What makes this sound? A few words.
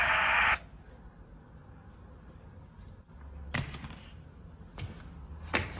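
television static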